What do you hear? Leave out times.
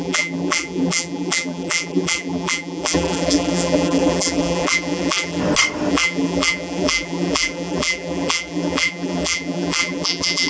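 Hand hammer forging a red-hot spring-steel bar on an anvil.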